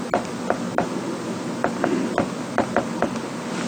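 About ten faint, sharp taps at irregular spacing on a tablet touchscreen as a word is handwritten on it.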